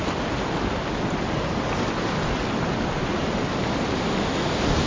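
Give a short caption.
Whitewater rapid rushing loudly around a kayak.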